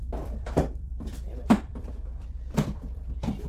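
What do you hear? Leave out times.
Sharp knocks and clatter of hard plastic monitor parts being handled and set against a table and box: four knocks.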